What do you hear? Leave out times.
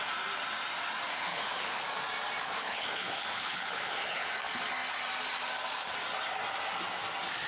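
Steady vehicle running noise, an even whirring hiss that barely changes in level.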